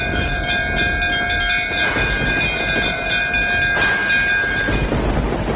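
Brass temple bells ringing over a steady low rumble. A fresh strike comes about every two seconds, and the ringing tones hang on between strikes.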